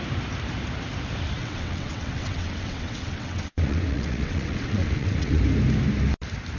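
Outdoor wind rumble buffeting the microphone under a steady hiss during heavy snowfall. The sound cuts out for an instant twice, a little before four seconds in and again near the end.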